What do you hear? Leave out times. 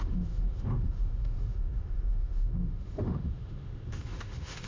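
Car engine running low and steady, heard from inside the cabin, with scattered clicks and knocks.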